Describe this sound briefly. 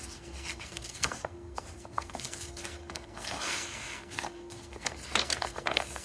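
Paper rustling and crinkling as the cardstock and paper pages of a handmade junk journal are handled: a page smoothed flat, a paper insert pulled out of a tuck, and the page turned. A faint steady hum runs underneath.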